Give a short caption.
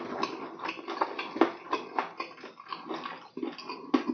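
Close-miked biting and chewing of sauce-glazed Korean fried chicken, with a continual run of wet smacks and clicks from the mouth.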